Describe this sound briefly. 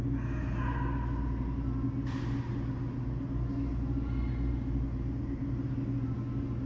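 Steady low machine hum.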